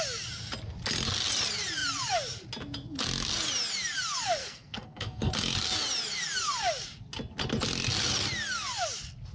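Cordless impact wrench spinning off the lug nuts of a car wheel in four bursts about two seconds apart, each ending in a falling whine as the motor winds down. A single sharp knock near the end.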